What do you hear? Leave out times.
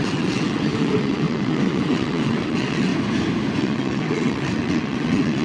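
Boxcars of a long freight train rolling steadily past, the even noise of steel wheels running over the rails.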